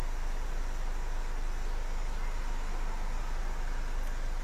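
Steady low rumble of a vehicle's engine idling, heard from inside the van's cabin.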